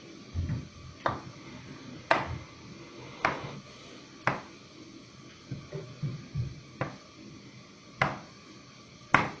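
Sharp metallic clicks about once a second as a thin metal pricker is pushed down through stamped prosphoro loaves and strikes the metal baking tray beneath. The loaves are pierced so they do not puff up hollow under the seal while baking. A short clatter near the end.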